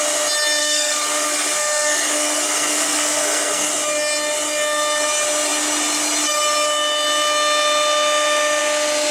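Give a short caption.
CNC router spindle running at a steady high-pitched whine while its cutter mills the workpiece, with the continuous hiss of cutting over it.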